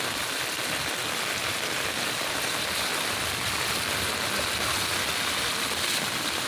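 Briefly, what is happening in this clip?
Heavy rain pouring steadily onto flooded ground and standing water, a constant even hiss.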